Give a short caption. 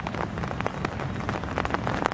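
Steady rain falling and pattering on surfaces, a dense even hiss of countless small drops with a few sharper ticks.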